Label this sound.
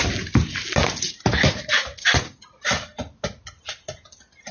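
dog playing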